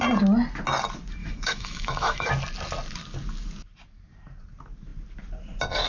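A metal utensil stirring and scraping in a cooking pot, with clinks against the metal, pausing briefly about halfway.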